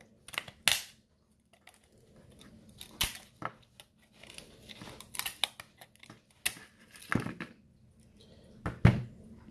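Tin snips cutting through a car door chime module's printed circuit board, a series of short, sharp crunching snaps spread over several seconds as the blades bite across the board.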